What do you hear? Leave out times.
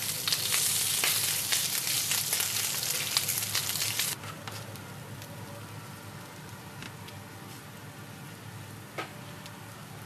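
Scrambled eggs frying in butter in a non-stick pan.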